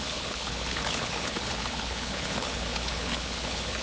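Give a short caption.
Cornmeal-coated summer squash slices shallow-frying in hot oil in a cast-iron skillet: a steady sizzle and crackle with scattered sharp pops, as more slices are laid into the oil one by one.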